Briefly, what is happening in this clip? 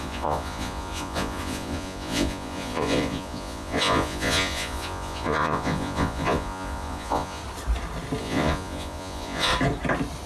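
Water-pump pliers working on brass tap fittings under a ceramic hand basin: irregular metallic clicks and knocks as the jaws grip, turn and shift on the brass.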